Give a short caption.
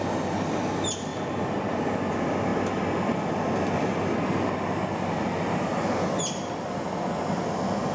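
Rigid box making machine running: a steady mechanical whir and clatter.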